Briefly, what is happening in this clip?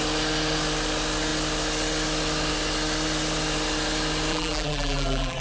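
Handheld power disc cutter running at high speed, its disc cutting through metal with a steady whine over loud grinding noise.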